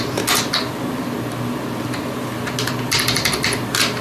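Computer keyboard being typed on: a quick run of keystrokes at the start, a pause of about two seconds, then another short run of keystrokes near the end.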